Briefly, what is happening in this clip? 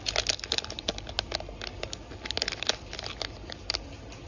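Plastic candy bags crinkling in the hand as they are picked off a shelf and handled.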